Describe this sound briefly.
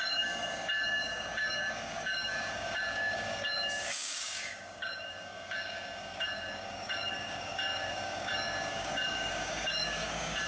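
Union Pacific EMD SD70ACe diesel-electric locomotive passing close by at the head of a covered-hopper train.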